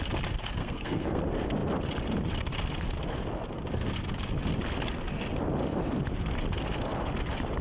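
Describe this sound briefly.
Downhill mountain bike at speed on a dirt trail: wind buffets the action-camera microphone over tyres rolling on dirt and loose stones, with a steady clatter of small knocks and rattles from the bike.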